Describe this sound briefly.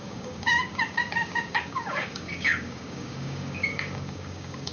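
Budgerigar chattering in its cage.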